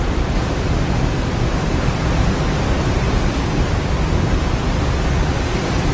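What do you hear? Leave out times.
Steady rushing noise of the open sea heard from a cruise ship, even and unbroken throughout.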